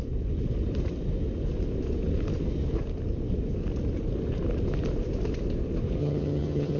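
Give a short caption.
Loud, muffled rumble of wind buffeting and trail vibration on a helmet-mounted action camera during a fast ride down a rough dirt trail.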